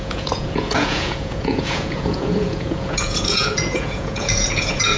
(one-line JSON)
{"title": "Belgatto PU, Italia - cena in compagnia", "date": "2013-03-07 20:34:00", "description": "una cena in compagnia di un amico, in silenzio senza parlare, solo mangiare", "latitude": "43.84", "longitude": "12.99", "altitude": "22", "timezone": "Europe/Rome"}